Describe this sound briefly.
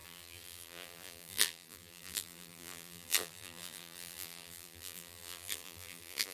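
Small fire of dry twigs and grass crackling.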